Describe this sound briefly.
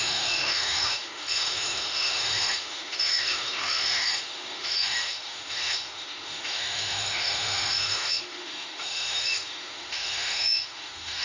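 Angle grinder with an abrasive disc grinding and shaping a wooden sculpture, throwing off dust. Under the motor's steady whine, the rasp of the disc on the wood swells and dips again and again as it is pressed on and eased off in repeated passes.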